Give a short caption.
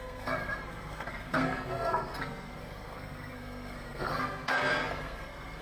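Diesel engine of a road-rail excavator running steadily, with a few metallic clanks and knocks from its grab bucket and arm.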